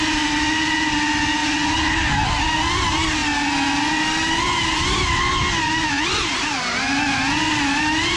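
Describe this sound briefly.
Brushless motors and ducted propellers of a GEPRC 35 cinewhoop FPV drone whining steadily in flight, heard through the on-board GoPro 9, the pitch wavering up and down with throttle.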